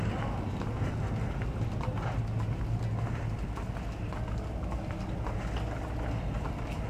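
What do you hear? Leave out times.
Store ambience: a steady low hum with faint, indistinct voices and scattered small clicks and knocks.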